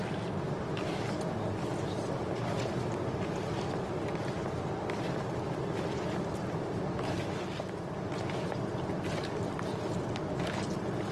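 Steady rush of a flowing river, with soft wet squishes, rustles and small clicks of a bare hand mixing a chopped onion and herb salad in a plastic bowl.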